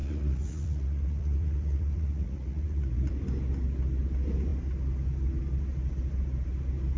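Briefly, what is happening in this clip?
A steady low droning hum and rumble, the kind reported as a mysterious sound in the sky.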